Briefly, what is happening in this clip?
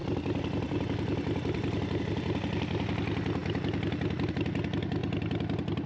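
2015 Harley-Davidson Seventy Two's Evolution V-twin idling steadily through an aftermarket Vance & Hines exhaust.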